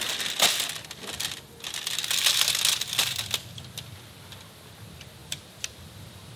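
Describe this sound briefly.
Tent gear being unpacked by hand.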